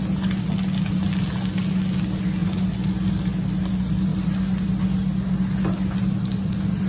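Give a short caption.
Butter and olive oil sizzling under a grilled cheese sandwich frying in a nonstick skillet, with a few scattered clicks. A steady low hum runs underneath.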